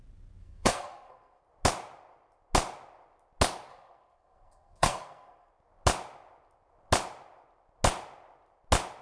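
Hi-Point C9 9mm pistol fired ten times at roughly one shot a second, each shot followed by a short echo; the last shot comes right at the end. The rounds cycle from a sanded-out 10-round extended magazine with no failures to feed.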